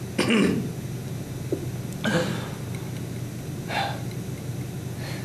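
A few short, breathy human vocal sounds, such as a throat clear or a sharp exhale. The loudest comes about half a second in and fainter ones follow, over a steady low room hum.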